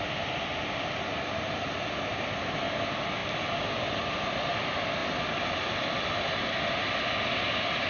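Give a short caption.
Electric locomotive hauling a passenger train past: a steady rush of running noise with a faint constant high tone.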